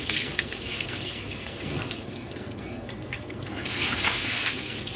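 Water poured from a plastic mug over a cow's head, splashing and streaming onto a concrete floor, with a second heavier pour about four seconds in.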